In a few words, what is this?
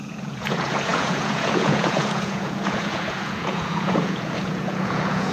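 water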